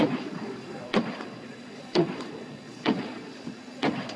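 Tennis balls striking hard in a rapid-fire catching drill: five sharp smacks, about one a second, each with a brief echo.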